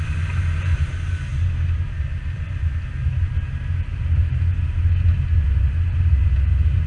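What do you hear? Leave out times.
Jeep driving off-road: a steady low engine and road rumble, with a faint high whine that wavers in pitch.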